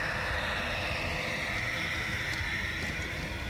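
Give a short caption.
A small 16mm-scale live-steam garden-railway locomotive running.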